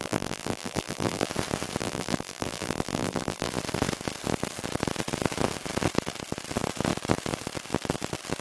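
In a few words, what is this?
firework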